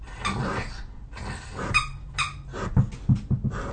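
A dog working a new squeaky ball toy, its squeaker giving several short, faint squeaks.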